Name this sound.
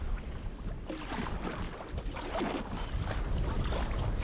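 kayak paddling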